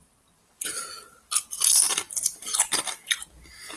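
Doritos tortilla chips crunching as they are chewed: a run of crisp crackles from about a second in, loudest near the middle, fading out shortly before the end.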